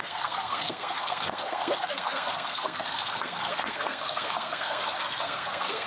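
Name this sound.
water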